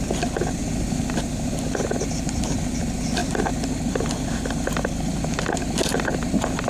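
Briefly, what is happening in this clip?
Heavy truck engine running low and steady at a crawl.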